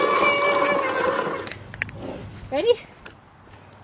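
A baby's long, steady high-pitched "aah" held for nearly two seconds, then fading. A short click follows about halfway through.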